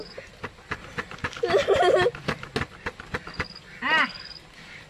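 Light clicks and taps of a stick poking smouldering charcoal in a small brick fire pit, with a short high chirp repeating several times. A child's voice is heard briefly about two seconds in and again near four seconds.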